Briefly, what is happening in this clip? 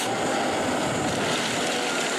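Forestry harvester at work.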